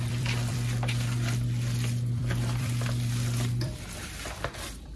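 A steady low hum that cuts off about four seconds in, over faint squishing of plastic-gloved hands kneading ground beef and breadcrumbs in a plastic container.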